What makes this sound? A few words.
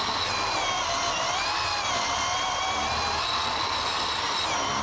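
chainsaw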